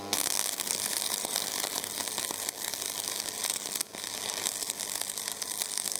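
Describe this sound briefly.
Budget transformer stick welder burning a 2.5 mm electrode at close to maximum current.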